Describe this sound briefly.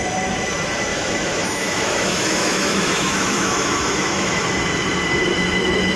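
Southern passenger multiple-unit train moving past close to the platform: a steady rail rumble with a thin high-pitched whine over it. The rumble grows heavier.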